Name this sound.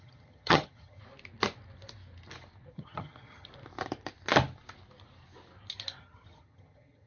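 box cutter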